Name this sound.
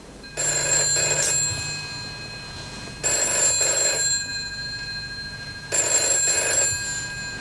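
telephone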